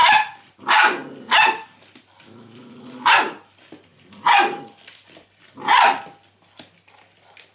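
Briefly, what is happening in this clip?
Eight-week-old Doberman puppy barking: about fifteen short, sharp barks in ones, twos and threes with pauses between, and a few quieter low growls in the gaps.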